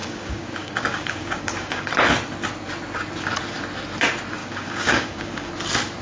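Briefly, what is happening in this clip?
Siberian husky tearing and chewing a toilet-paper roll.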